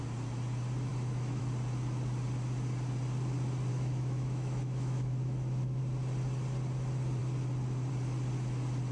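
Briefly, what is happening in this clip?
A car cruising at a steady highway speed, heard from inside the cabin: a steady, loud, low engine drone with road and tyre noise.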